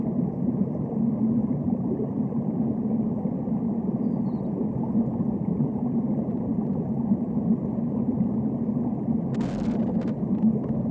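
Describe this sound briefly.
Steady low underwater rumble, the sea as heard by a submerged camera.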